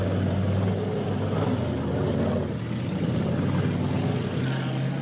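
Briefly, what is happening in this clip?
Engines of full-size demolition derby cars running and revving on a dirt arena, a loud, steady drone whose pitch shifts now and then.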